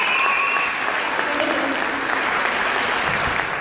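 Audience applauding steadily, with a brief high steady tone over it in the first second.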